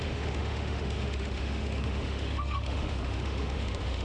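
Van's RV-6A's piston engine and propeller running loud and steady as the plane rolls along the pavement, with wind rushing over the under-wing camera.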